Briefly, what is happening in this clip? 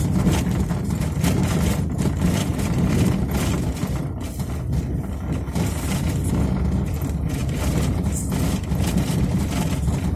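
Car driving on a loose crushed-stone road: a steady low rumble of tyres and engine, with frequent short clicks from the loose stone.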